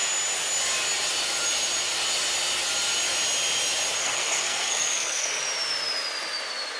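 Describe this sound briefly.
Bosch high-speed cut-off saw with a 100-tooth wood-cutting blade, its motor whining at full speed as the blade cuts through a wooden batten.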